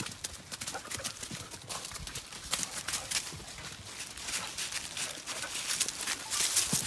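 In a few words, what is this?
footsteps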